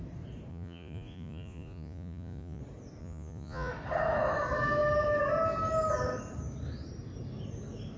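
A rooster crows once, a single drawn-out crow of about two and a half seconds starting about three and a half seconds in. Small birds chirp faintly around it.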